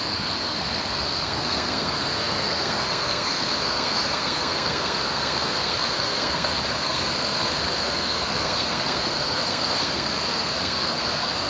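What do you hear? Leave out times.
River water rushing steadily over rocks and a low weir, with a constant high-pitched insect drone.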